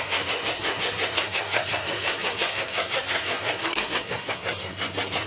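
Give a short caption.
Motor-driven flywheel chaff cutter chopping green fodder.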